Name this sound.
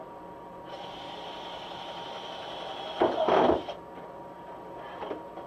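electric drill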